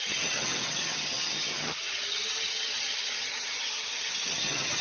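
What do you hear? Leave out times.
Irregular sharp metal taps on a sheet-iron plate.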